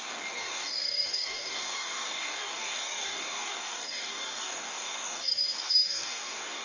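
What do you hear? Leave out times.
Musashino Line 205-series electric commuter train pulling into the platform, its motor whine falling in pitch as it slows, over steady running noise of wheels on rail. Later a steady high tone holds, with a few brief high squeaks.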